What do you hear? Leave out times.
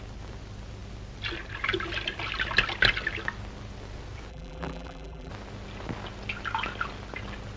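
Milk poured from a jug in two short pours.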